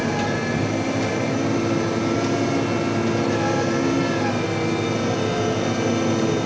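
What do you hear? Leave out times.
Backhoe loader's diesel engine running at high revs while the machine works.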